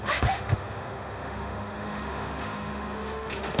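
A low, steady rumbling drone with long held tones, typical of a tense film-score build-up, with a short thump near the start and another near the end.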